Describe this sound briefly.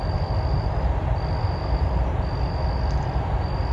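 Steady low rumble of a harbour at night.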